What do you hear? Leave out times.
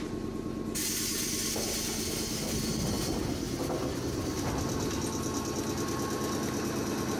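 JR West 105 series electric train arriving at its terminus and standing at the platform, with a steady low electrical hum.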